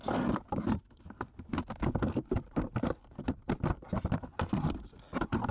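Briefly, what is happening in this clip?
Knocks, clicks and scrapes of a plastic battery box being set down into a metal floor recess and handled into place.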